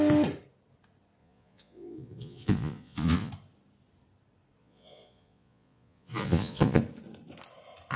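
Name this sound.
desoldering pump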